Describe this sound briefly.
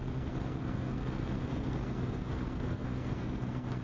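Sinnis Outlaw 125cc motorcycle engine holding a steady cruising note at speed, with wind and road rush over the microphone.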